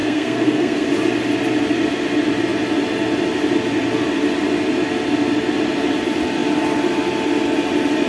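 A steady machine-like hum with a constant tone, unchanging throughout, with no knocks or clicks.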